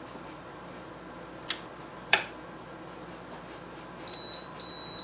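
Two sharp clicks, the second the louder, then a multimeter's continuity tester beeping twice with a high steady tone, the second beep longer than the first.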